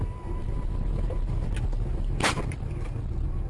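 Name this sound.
vehicle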